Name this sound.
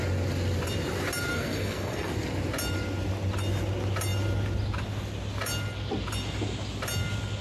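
crossing bell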